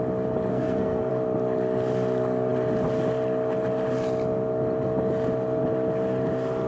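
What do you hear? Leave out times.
A small fishing boat's motor running steadily while the boat is under way, with wind buffeting the microphone.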